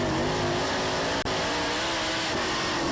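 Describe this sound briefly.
Dirt late model race car's V8 engine at racing speed, heard on board.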